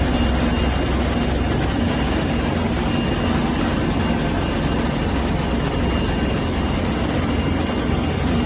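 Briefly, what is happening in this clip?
Xingyi HTG Tank 1500 ride-on floor grinder running steadily as its grinding heads work the floor: a constant loud low hum over a dense hiss, with a faint steady high whine.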